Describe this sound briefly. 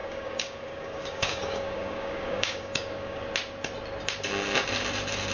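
Stick-welding arc being struck with a 2.6 mm RB electrode on a rusty steel sprocket, from a small 450 W IGBT inverter welder set to 60 A. A run of sharp crackling snaps comes as the rod is tapped and the arc catches and breaks.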